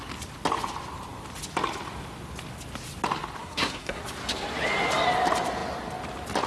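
Tennis ball being struck by rackets and bouncing on the court during a rally, heard as a series of sharp pops spaced a second or so apart. A faint squeak comes around four and a half seconds in.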